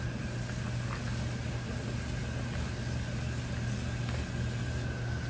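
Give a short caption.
Steady low mechanical hum with a faint, constant high whine, from kitchen machinery running, under the soft rustle of a gloved hand tossing shredded radish salad in a plastic bowl.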